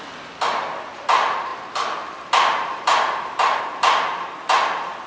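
Eight sharp strikes, about every half-second to two-thirds of a second, each ringing out and fading over roughly half a second.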